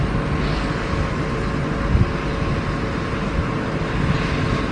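Steady rumble of jet aircraft engines near the airport, with wind buffeting the microphone.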